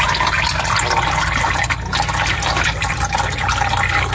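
Hydraulic oil trickling in thin streams and dripping into a bucket from the open spool bores of a Cat 424B backhoe loader's excavator control valve, a steady irregular patter, after the spools have been pulled out.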